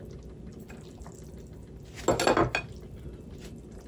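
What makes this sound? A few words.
kitchenware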